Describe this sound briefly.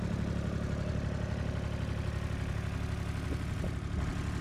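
A Ford farm tractor's engine running steadily under load while it carries a roof frame on its front loader.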